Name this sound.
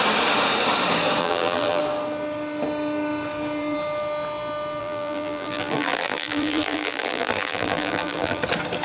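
firewood processor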